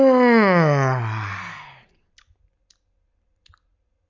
a lazy yawn sound
breath, dazed, smacking, tired, yawn, breathe, sleepy, bored, drool, hazy